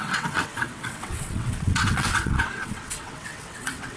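Clicks and knocks of plastic Rail King toy train cars being handled and fitted together on a wooden table, with a brief rumble about two seconds in and a sharp knock near the end.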